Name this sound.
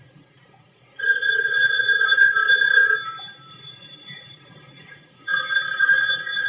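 telephone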